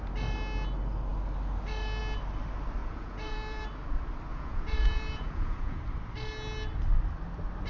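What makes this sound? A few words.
car horn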